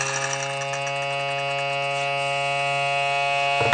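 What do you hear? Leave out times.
Mini DC diaphragm air pump buzzing with a steady hum as it pumps into a plastic-bottle air tank.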